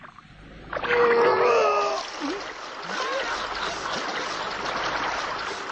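Water gushing and splashing out of a wooden barrel pierced with a knife, a steady spraying from about two and a half seconds in. A short sharp sound comes right at the start, and a wavering pitched cry about a second in.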